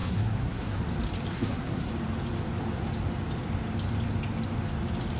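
Water running from a kitchen sink's spray faucet as a freshly cut sea bream head is rinsed under it, the hiss coming and going, over a steady low hum.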